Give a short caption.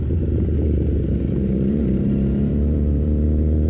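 Race motorcycle engine on board as the bike slows, its pitch falling as it decelerates.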